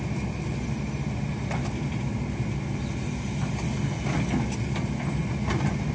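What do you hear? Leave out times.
Hidromek 300 crawler excavator's diesel engine running steadily while it digs and lifts soil, with a few sharp knocks from the bucket and boom.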